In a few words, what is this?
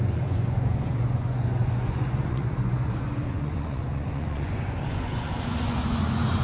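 truck engine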